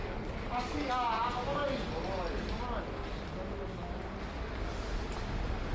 Ascolto il tuo cuore, città. I listen to your heart, city. Several chapters **SCROLL DOWN FOR ALL RECORDINGS** - Morning AR with break in the time of COVID19 Soundwalk
"47-Morning AR with break in the time of COVID19" Soundwalk
Chapter XLVII of Ascolto il tuo cuore, città. I listen to your heart, city
Thursday April 16th 2020. Round trip through San Salvario district, the railway station of Porta Nuova and Corso Re Umberto, thirty seven days after emergency disposition due to the epidemic of COVID19.
Round trip are two separate recorded paths: here the two audio fils are joined in a single file separated by a silence of 7 seconds.
First path: beginning at 7:36 a.m. duration 20’43”
second path: beginning at 8:26 a.m. duration 34’20”
As binaural recording is suggested headphones listening.
Both paths are associated with synchronized GPS track recorded in the (kmz, kml, gpx) files downloadable here:
first path:
second path:
Piemonte, Italia, 16 April 2020, 07:36